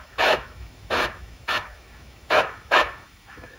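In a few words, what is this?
airbrush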